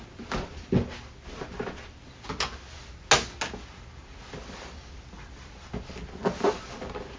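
Packaging of a boxed collectible figure being handled during unboxing: several sharp clicks and knocks, the loudest about three seconds in.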